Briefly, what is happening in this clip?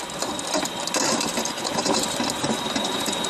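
Fishing boat's engine and deck machinery running with a rapid, continuous mechanical clatter. Scattered knocks and bangs come as crab pot gear is handled.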